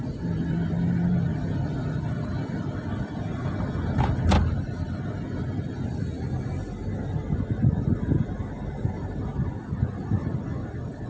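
Road noise inside a moving Toyota car's cabin: a steady low rumble of tyres and engine at cruising speed, with one sharp knock about four seconds in.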